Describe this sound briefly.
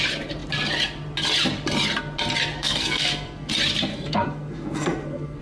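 Metal spatula scraping and stirring a thick basting sauce around the inside of a steel wok, a quick run of scrapes.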